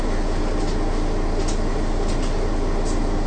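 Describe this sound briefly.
Mercedes-Benz Citaro O 530 city bus idling at a standstill: a steady, even engine hum with no revving.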